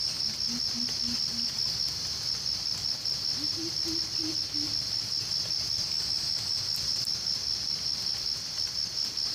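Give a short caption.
Steady high-pitched insect chorus, a fast, even pulsing trill that runs without a break.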